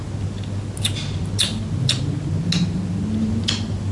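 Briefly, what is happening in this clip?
A jelly bean being chewed with the mouth closed.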